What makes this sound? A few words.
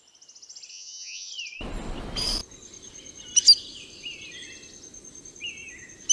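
birds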